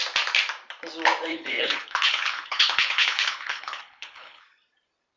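Spray paint can being shaken, its mixing ball rattling in quick runs, stopping about four seconds in.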